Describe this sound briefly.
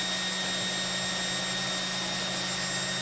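Electric drill running continuously with a steady high whine while drilling holes in corrugated plastic core board. The drill is set to run backwards, so the bit spins in reverse and does not cut through well.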